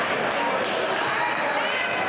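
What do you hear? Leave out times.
Crowd of spectators shouting and cheering, many voices overlapping into a steady loud din.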